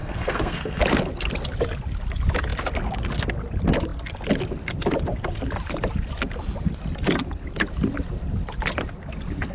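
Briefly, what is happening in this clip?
Water slapping and lapping against the hull of a drifting Sea-Doo GTX jetski, with wind buffeting the microphone.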